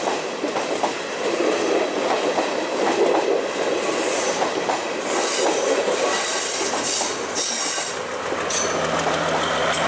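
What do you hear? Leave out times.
Sri Lanka Railways diesel power set rolling past close by on curved track: a steady rumble of wheels on rail with clicking over the rail joints, and high wheel squeal coming and going several times.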